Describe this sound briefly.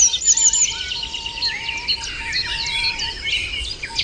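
Many small birds chirping and calling together, with quick downward chirps and a few bursts of very fast trills.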